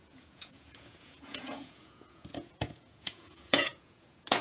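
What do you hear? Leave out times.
Scattered clicks, taps and short scrapes of an LED backlight strip being prised off a TV's metal backplate.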